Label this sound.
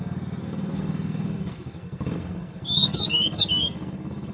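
pied bush chat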